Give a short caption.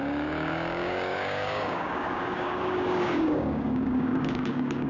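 Jaguar F-Type's 5.0-litre supercharged V8 through a QuickSilver sport exhaust, revved in a quick series of blips at a standstill, with crackles and pops on the overrun each time it drops back.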